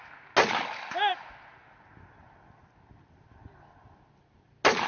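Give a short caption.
Three rifle shots from a bipod-rested rifle fired prone.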